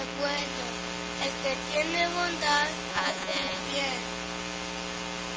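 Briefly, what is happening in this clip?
Steady electrical mains hum, a buzz of many even tones, with children's voices talking quietly now and then.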